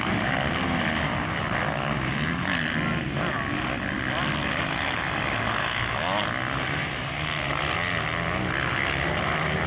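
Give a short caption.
A pack of motocross bikes racing, several engines revving up and down over one another as they shift and take the turns.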